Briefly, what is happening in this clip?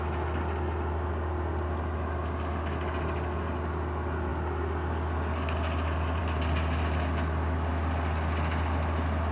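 Self-propelled grape harvester and a Kubota M8200 diesel tractor running steadily as they work a vineyard row, the harvester shaking grapes off the vines; the engine sound grows gradually louder as the machines draw closer.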